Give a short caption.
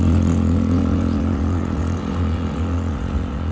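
A motor vehicle passing by.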